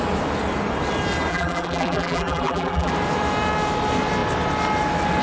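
Art-Tech Coota RC model plane's motor and propeller giving a steady whine as it flies, over a low rumbling haze, with one sharp click about two and a half seconds in.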